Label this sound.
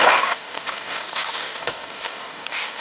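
carp cradle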